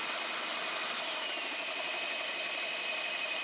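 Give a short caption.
Two drill presses running bi-metal hole saws through metal plate, giving a steady grinding cutting noise with a high whine.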